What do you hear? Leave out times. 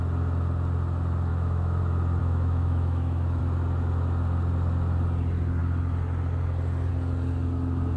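Single-engine propeller plane's engine, heard from inside the cabin, going to full power for takeoff.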